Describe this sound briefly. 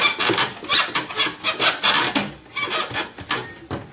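A run of quick metallic clicks and rattling as the supports holding the tilted BMW E46 six-cylinder engine are released and the engine is let down.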